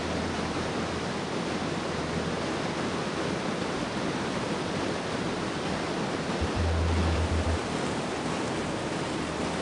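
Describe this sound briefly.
Rocky forest stream rushing over a small cascade, a steady whitewater rush.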